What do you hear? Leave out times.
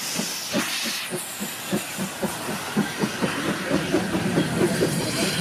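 Rhaetian Railway G 4/5 steam locomotive 108 moving off slowly with steam blowing from the cylinder drain cocks.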